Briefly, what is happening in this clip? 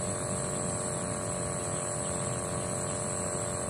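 A steady engine-like drone with a constant hum and rushing noise underneath.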